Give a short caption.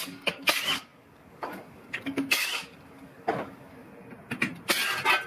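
Brief bursts of a cordless driver spinning out the small bolts of a car's rear brake dust shield with a 10mm socket, amid metal clinks and clanks, as a series of short sharp noises with quiet between.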